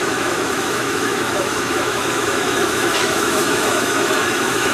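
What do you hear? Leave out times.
Gas burner of a stall stove running under a pan of water, making a steady rushing noise.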